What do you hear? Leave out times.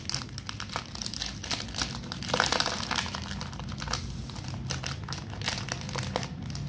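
Plastic packaging crinkling and rustling as a brush set is unwrapped and handled, with many small clicks throughout.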